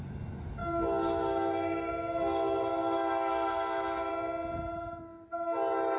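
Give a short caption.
Multi-note air horn of an NJ Transit ALP-45DP locomotive sounding a run of long, loud blasts, several back to back with only brief breaks, as the train comes up to a road grade crossing.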